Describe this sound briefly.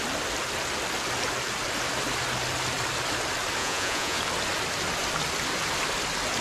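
Steady rush of flowing river water.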